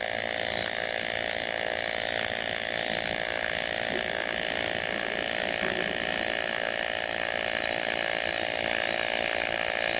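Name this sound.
welding arc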